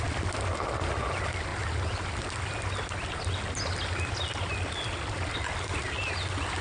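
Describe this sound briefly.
Steady rush of running water from a small stream or waterfall, with birds chirping now and then.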